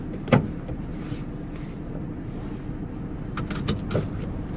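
Steady hum of a diesel van's engine running, heard from inside the cab. A seatbelt is drawn out and buckled, with a sharp click about half a second in and a few short clicks near the end.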